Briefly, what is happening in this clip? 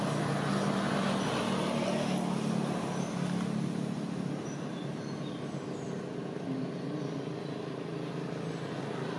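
Motor traffic passing.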